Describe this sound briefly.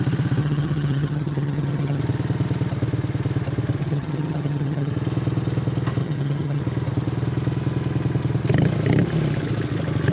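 Dněpr K-650 motorcycle's flat-twin engine idling steadily.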